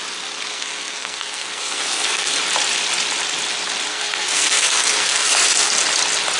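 Potato wedges sizzling as they fry in hot oil in a shallow frying pan. The sizzle gets louder about halfway through, as more wedges go into the oil.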